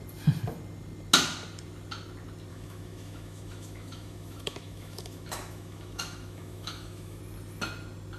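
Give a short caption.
Scattered sharp clinks and knocks of hard objects on a tiled floor.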